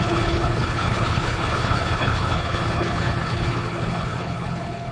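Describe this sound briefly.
Wheel loader with a front-mounted Larue snowblower running steadily, its diesel engine and spinning blower drum chewing through a snowbank and casting snow into a dump truck alongside.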